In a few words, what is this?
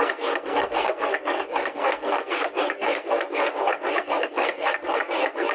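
power hammer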